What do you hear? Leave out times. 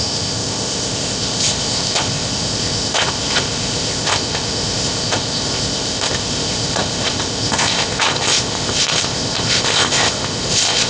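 Steady high-pitched drone of insects.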